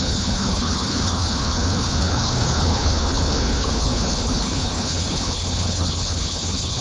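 Steady outdoor background noise: a low rumble with a high hiss above it, unchanging throughout.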